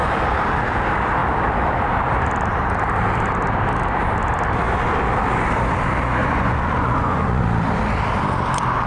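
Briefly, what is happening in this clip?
Steady road-traffic noise: a continuous wash of tyre and engine sound with a low rumble, and a few faint clicks.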